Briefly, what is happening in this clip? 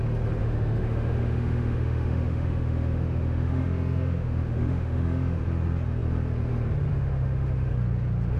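ATV engine running steadily while being ridden.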